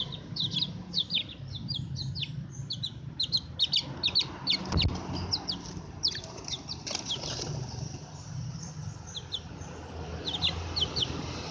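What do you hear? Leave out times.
Birds chirping: many short, high-pitched chirps in quick runs, coming and going throughout.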